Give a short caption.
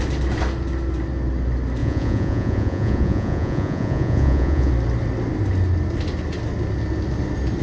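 Inside a Volvo B12BLE bus under way: its rear-mounted six-cylinder diesel engine running, the pitch of its rumble shifting up and down as the bus accelerates and eases off, with road noise.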